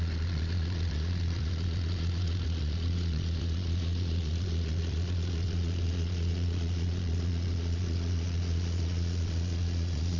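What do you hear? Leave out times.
A Mahindra 575 DI tractor's diesel engine running steadily under load, driving a stationary threshing machine as barley stalks are fed into it. Loud and unbroken, a deep engine hum under the thresher's even rushing noise.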